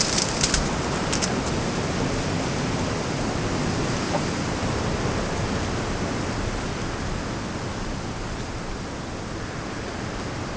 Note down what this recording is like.
Sur le chemin du phare de Ploumanac'h, début de la nuit, beaucoup de vent dans les arbres, toute les branchent bougent. On the lighthouse path, after sunset, a lot of wind on the trees makes branchs movent. /Oktava mk012 ORTF & SD mixpre & Zoom h4n